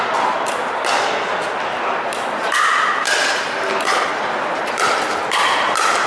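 Pickleball paddles hitting a plastic ball in a rally: about eight sharp hits, spaced well apart at first and coming faster, about two a second, near the end as play moves to the net.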